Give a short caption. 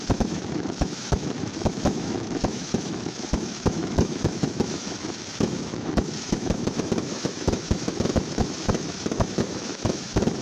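Fireworks display in a dense, continuous barrage: rapid crackling and bangs from rising comets and bursting shells.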